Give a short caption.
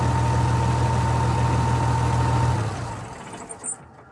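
John Deere 6068T 6.8-litre six-cylinder turbo diesel idling steadily.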